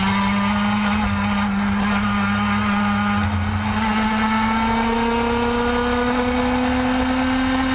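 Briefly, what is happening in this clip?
TKM 115cc two-stroke kart engine heard onboard at racing speed, its high buzzing note climbing steadily on the straights and dropping away under braking for corners.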